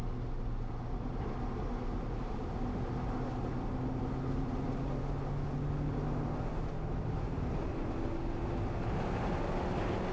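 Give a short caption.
Mazda MX-5 heard from inside the cabin on track.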